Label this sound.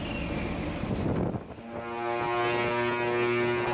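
ship horn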